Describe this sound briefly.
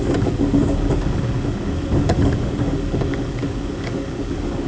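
Ride noise inside a moving Amtrak Coast Starlight passenger car: a steady rumble and hum of wheels on rail.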